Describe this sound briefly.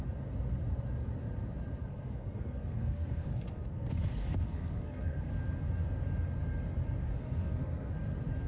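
Train rolling past at a level crossing: a steady low rumble of steel wheels on rail as passenger cars give way to double-stack container cars.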